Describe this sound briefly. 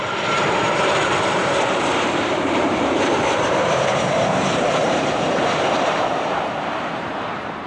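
Boeing 737-800 jet engines on final approach.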